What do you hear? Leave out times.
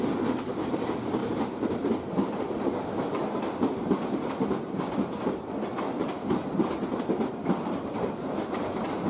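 A diesel-hauled passenger commuter train running past close by. The coaches rumble steadily, with the wheels clacking over the rail joints.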